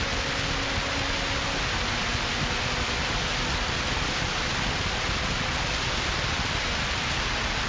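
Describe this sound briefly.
Lotus car at full pace on a race track, heard from on board.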